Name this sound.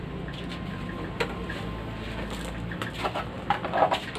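hand tools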